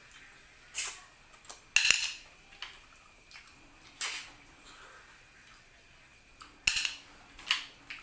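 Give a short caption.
A person sucking cooked snails out of their shells and eating with their hands: sharp, wet slurps and mouth smacks at irregular intervals, over a dozen of them.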